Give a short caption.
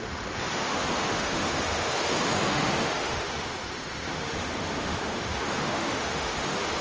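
Small sea waves breaking and washing up a sandy beach.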